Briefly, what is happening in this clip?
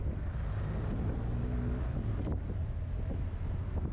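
Wind buffeting the body-worn GoPro Hero8's microphone, a heavy low rumble throughout, with passing road traffic swelling in and out several times.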